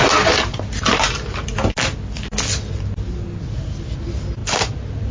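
Paper lid being peeled off a plastic Dexcom sensor applicator package, rustling and crinkling for about a second. Then sharp plastic clicks follow, one about two seconds in and another short one near the end.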